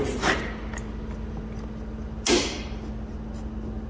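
Metal clinks of a steel pipe against locking pliers (vice grips) clamped on a seized exhaust bolt: two faint taps near the start, then one sharp metallic clack with a brief ring about halfway through.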